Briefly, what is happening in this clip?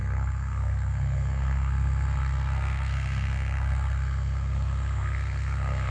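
Cessna 525A CitationJet CJ2 business jet's twin Williams FJ44 turbofan engines running loudly and steadily, with a deep rumble under a whining tone.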